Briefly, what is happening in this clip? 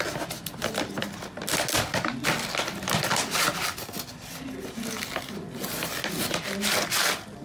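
Plastic granola pouch crinkling and rustling as it is picked up and opened.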